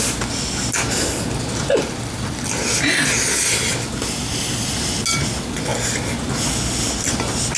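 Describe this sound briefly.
A person eating at the table: chopsticks and a spoon clicking against ceramic bowls, with chewing and slurping between the clicks.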